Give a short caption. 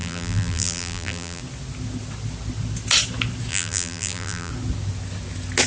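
Carving knife slicing thin shavings from a wooden ladle handle as it is tapered.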